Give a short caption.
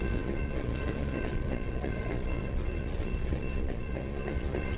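A long freight train of BNSF coal cars rolling steadily through a grade crossing: a continuous rumble and clatter of wheels on rail. A steady high ringing from the crossing's warning bell runs over it.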